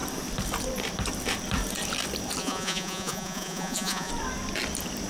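Close-up chewing and mouth sounds of two people eating rice and fish with their fingers, with scattered sharp clicks and smacks. The loudest comes about a second and three-quarters in.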